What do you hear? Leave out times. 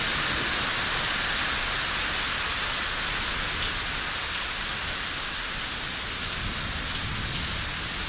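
Steady rain.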